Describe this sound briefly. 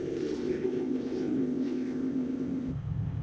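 Racing superbike engine at high revs.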